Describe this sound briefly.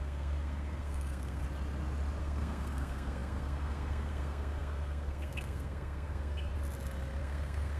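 City street traffic: a steady low rumble of passing vehicles.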